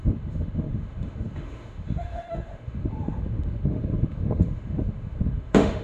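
Small knocks and rustling from monkeys moving about on a tiled counter, with a couple of faint short high calls near the middle. Near the end comes a sharp loud clack as the lid of an electric rice cooker is flipped open.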